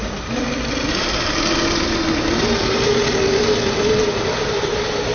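Motorised clamp-brick toy train setting off on plastic track. Its small electric motor whines and rises in pitch as the train gathers speed, then runs steadily, with the wheels rolling on the track.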